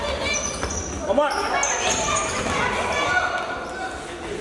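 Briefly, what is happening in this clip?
Sounds of a youth basketball game in a gym: the ball bouncing on the hardwood court amid players running and shouting, with voices from the sidelines, all echoing in the hall.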